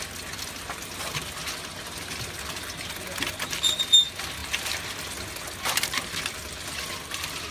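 Motor-driven stainless mesh fish conveyor running with a steady rattle, with occasional knocks as red snapper are tipped onto it and slide down. Two short high beeps come about four seconds in.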